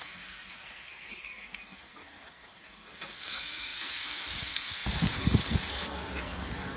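Bacon-wrapped burger patties sizzling on a charcoal grill, a steady hiss that grows louder partway through. A low rumble joins in over the last few seconds.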